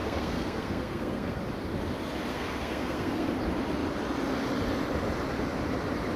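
CFR class 60 (LDE2100) diesel-electric locomotive's Sulzer 12LDA28 engine running as it rolls slowly while shunting: a steady low rumble with a hum.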